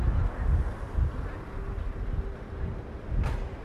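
City street ambience: a low traffic rumble with wind buffeting the microphone in uneven gusts. A faint steady hum sounds in the middle, and a brief sharp noise comes near the end.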